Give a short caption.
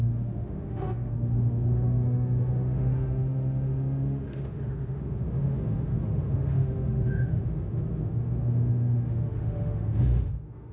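Skoda Octavia RS engine heard from inside the cabin while driven hard on a race track, its note rising and falling with the throttle.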